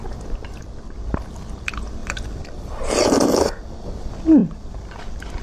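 Close-up eating sounds: noodles slurped off chopsticks, with one long loud slurp about two and a half seconds in, and chewing and small clicks of chopsticks and mouth between. A short falling tone comes a little after the slurp.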